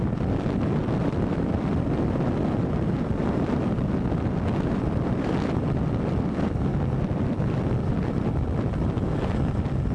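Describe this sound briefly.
Steady wind buffeting on the microphone of a camera mounted on a motorcycle at highway speed, with the motorcycle's engine and tyre noise underneath.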